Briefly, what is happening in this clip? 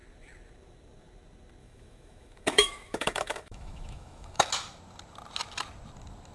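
Airsoft Desert Eagle pistol firing BBs at a thick glass cup: about ten sharp cracks and clinks spread out, some with a short glassy ring.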